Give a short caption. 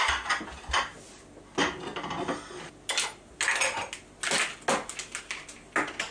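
White ceramic plates and bowls clinking and clattering as they are taken out of a dishwasher and stacked on a kitchen counter: a run of irregular clinks with short pauses between them.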